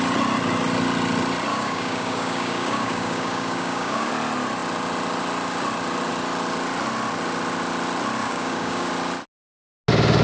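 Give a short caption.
Multi-needle computerized embroidery machine running steadily while stitching.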